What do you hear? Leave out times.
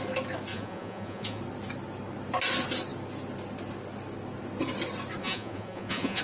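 Metal ladle clinking and scraping against a large aluminium stockpot and small glass jars while duck meat in fat is ladled into the jars.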